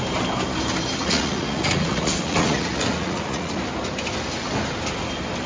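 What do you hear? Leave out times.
Large three-layer paper bag making machine running: a steady mechanical hum and clatter.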